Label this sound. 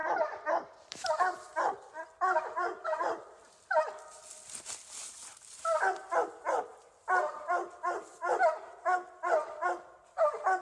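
dog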